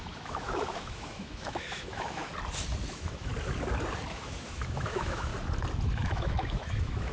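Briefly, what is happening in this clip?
Double-bladed kayak paddle strokes dipping and splashing in calm river water.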